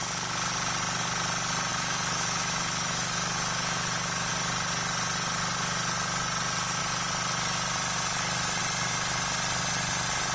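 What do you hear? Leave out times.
Rotakt walk-behind rotary tiller's engine running steadily under load as its tines churn the soil.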